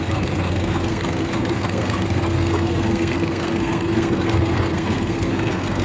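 Automatic film pillow packing machine with a paper card friction feeder, running continuously: a steady machine hum with a constant mid-pitched tone and fast, even light clicking.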